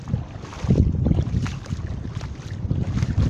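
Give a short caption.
Wind buffeting the phone's microphone in gusts, over the wash of sea surf.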